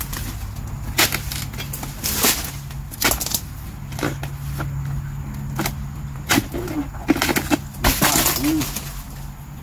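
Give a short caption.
Oil palm harvesting chisel (dodos) on a long pole striking and cutting into the frond bases of an oil palm.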